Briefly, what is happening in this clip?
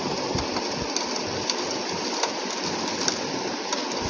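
Rain pattering on a window pane: a steady hiss with many small drop ticks scattered irregularly throughout.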